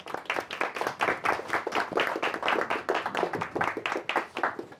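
A small audience applauding: a patter of overlapping hand claps that thins out and fades away near the end.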